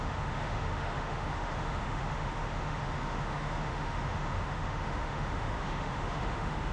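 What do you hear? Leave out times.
Steady low rumble of a vehicle engine running at an airport curbside, with a faint steady whine, over traffic noise.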